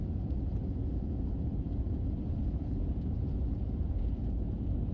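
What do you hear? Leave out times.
Airbus A321neo jet engines and airframe rumbling during the takeoff roll, heard inside the cabin.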